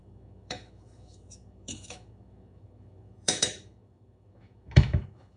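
A metal fork clinking against the side of a stainless steel pot as it fluffs rice: a few sharp, separate clinks, one a quick double. A louder, deeper thump follows about four and a half seconds in.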